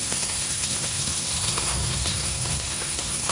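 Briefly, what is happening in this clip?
Chicken pieces and chicken giblets sizzling in hot oil in a wok, stir-fried with a spatula that scrapes and knocks against the pan.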